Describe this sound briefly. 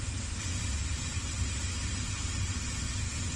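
Shoe finishing machine running with a steady low hum, its spinning sanding wheel grinding a leather sole's edge flush as the sole is pressed against it.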